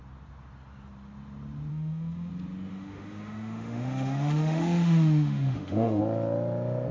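Scion FR-S's boxer four-cylinder, with its muffler deleted, accelerating hard past, its exhaust note rising in pitch and loudness to a peak about four and a half seconds in. The note breaks off sharply for a moment about five and a half seconds in and comes back at a lower pitch, fading as the car pulls away.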